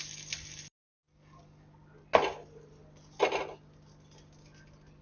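Ghee sizzling under a flipped kulcha on a hot tawa, cutting off about a second in. Then two scraping strokes of a metal spatula against the tawa, about a second apart, with faint crackling under a low steady hum.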